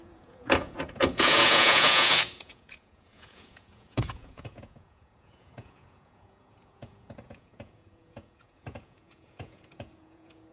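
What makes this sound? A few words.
power tool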